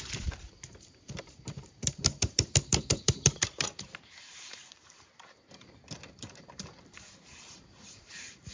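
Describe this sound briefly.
Wire mesh grilling net being pressed and shaped by hand around a large whole fish: scraping and rustling of the metal netting.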